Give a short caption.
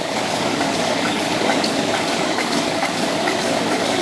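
Champion 400 envelope-making machine running.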